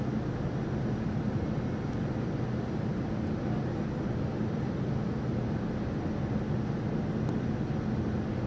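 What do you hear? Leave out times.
Boeing 787-9 cabin noise heard from a window seat beside the engine on approach: a steady rush of engine and airflow noise with a constant low hum.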